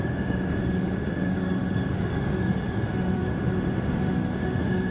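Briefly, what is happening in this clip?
Helicopter cabin noise in flight, heard from inside: a steady, dense engine and rotor noise with a high whine running through it, unchanging throughout.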